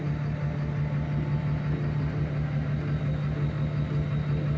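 LLY Duramax 6.6-litre turbo-diesel V8 running steadily at low speed with an even, pulsing low hum as the truck creeps through flood water.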